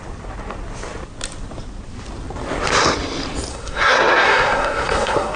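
A man breathes out once, sharply, about three and a half seconds in, blowing out a draw of cigarette smoke. Faint small clicks and rustles come before it, one sharper click about two and a half seconds in.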